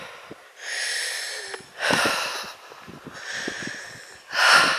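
A hiker's heavy breathing close to the microphone: a series of breaths, each swelling and fading, about one a second, while walking.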